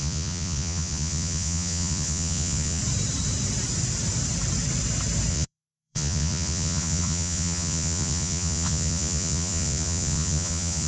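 Steady outdoor background noise: a low rumble under a high, even hiss. It drops out to silence twice for about half a second.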